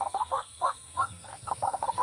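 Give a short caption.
White-breasted waterhen calling: a long run of rapidly repeated croaking 'ruak-ruak' notes, with short breaks.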